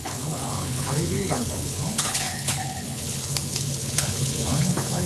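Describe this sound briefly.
Seafood sizzling on a steel teppanyaki griddle, with a few sharp clicks of metal utensils.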